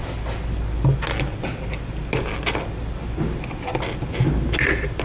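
Scattered light clicks and taps from kittens' paws and claws on a hard floor and against a clear bowl, the loudest cluster about four and a half seconds in.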